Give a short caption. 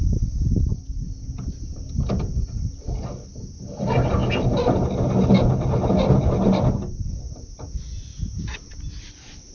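Outdoor ambience on a small boat.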